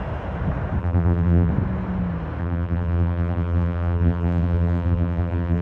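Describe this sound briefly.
Steady wind rush over the microphone of a motorcycle riding at highway speed, with engine and road noise underneath.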